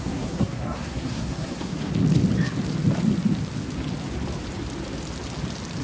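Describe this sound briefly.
Steady rain falling.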